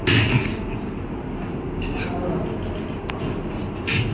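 Handling noise at a workbench: a loud scuffing knock about a quarter second in, a faint click around three seconds, and two short scuffs near the end, over a low steady room hum.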